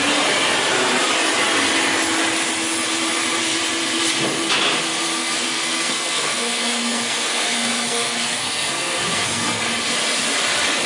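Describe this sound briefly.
A cutting torch hissing steadily as it burns through steel at a car's front wheel, throwing sparks.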